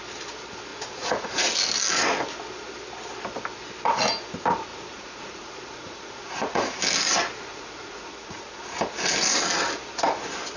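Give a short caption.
Chef's knife splitting raw carrots lengthwise on a plastic cutting board.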